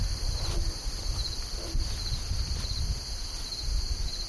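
Insects chirping steadily in a high, finely pulsing chorus, with a low rumble underneath.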